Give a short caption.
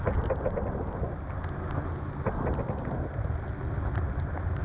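Storm wind and rain on a sailboat: steady loud wind buffeting the microphone, with rain and spray ticking against the canvas dodger.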